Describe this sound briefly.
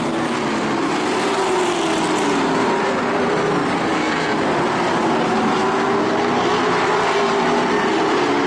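A pack of late model stock cars racing on a paved short oval, their V8 engines running hard together with pitches rising and falling as the cars pass and come off the turns.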